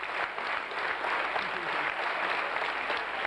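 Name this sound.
applause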